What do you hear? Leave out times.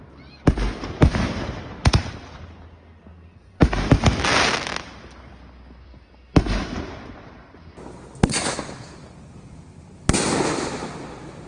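Aerial fireworks firing and bursting overhead in a steady run. Each shot is a sharp bang with a fading, echoing tail.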